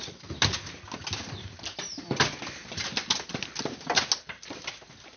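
Cassava roots being thrown onto a pile, a run of irregular knocks and thuds as the roots hit one another.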